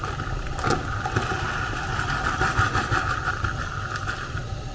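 Dry bulgur wheat poured from a plastic bag into a drinking glass: a steady grainy rattle of the grains with the plastic bag crinkling and a few small clicks, over a steady hiss from the kitchen.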